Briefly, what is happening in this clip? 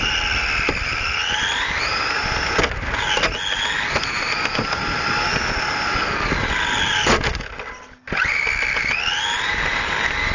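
Radio-controlled racing saloon car's motor whining, heard from a camera on the car, its pitch rising and falling as the car speeds up and slows, over rough tyre and road noise.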